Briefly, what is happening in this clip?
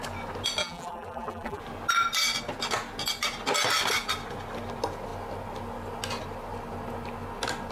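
Stainless steel ladle and tongs clinking against a wire mesh strainer and the metal stock pot.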